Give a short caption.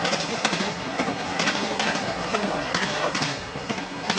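Norfolk Southern freight locomotive's multi-chime horn blowing for a grade crossing in three blasts.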